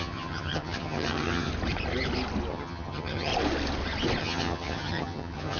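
Wind on the microphone and water around an offshore fishing boat, over a steady low hum.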